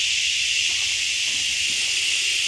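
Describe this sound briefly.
Steady, high-pitched chorus of insects throughout.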